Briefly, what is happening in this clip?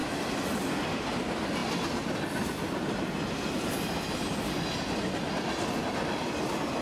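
Freight train cars rolling past close by: a loud, steady noise of steel wheels running on the rails, with frequent clickety-clack of the wheels going over the track.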